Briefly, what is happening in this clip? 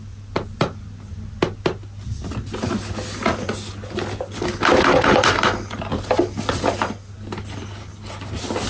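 Fingernails tapping on a cardboard box in quick groups of three or four taps, with a brief scratch between them.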